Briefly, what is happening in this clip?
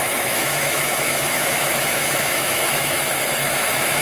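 Heat gun blowing hot air steadily, its fan running with a faint motor hum, while it shrinks heat shrink tubing onto a battery plug.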